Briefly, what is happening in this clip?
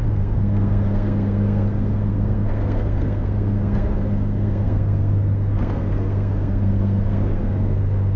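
Subaru turbocharged flat-four engine heard from inside the cabin, accelerating hard from a standstill.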